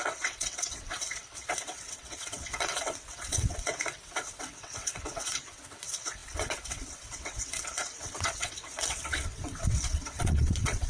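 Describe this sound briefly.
Small trickle of meltwater running through wet mud, making a light, irregular pattering and trickling.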